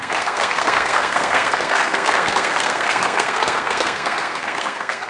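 Audience applauding: many hands clapping together, starting all at once and easing off slightly near the end.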